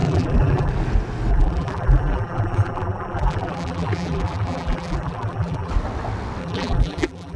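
Steady rush of wind and road noise heard from a moving bicycle, over a low engine hum from nearby motor traffic. There is a short sharp knock about six and a half seconds in, after which the rush drops a little.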